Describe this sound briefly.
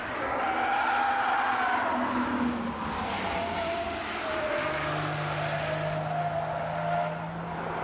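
Camouflaged BMW 4 Series Gran Coupe prototype's engine pulling hard as the car drives past at speed, its pitch rising and falling as it accelerates through the corners.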